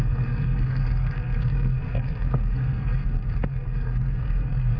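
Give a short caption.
Steady rolling rumble of a mountain bike's knobby tyre on a gravel trail, picked up by a camera mounted on the bike.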